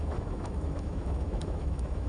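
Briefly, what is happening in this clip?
Low rumble of thunder slowly dying away over steady rain, with scattered sharp ticks.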